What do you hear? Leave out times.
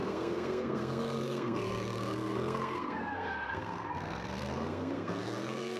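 Square-body Chevrolet pickup doing smoky donuts: its engine revs rise and fall over and over while the rear tyres squeal and skid on the asphalt.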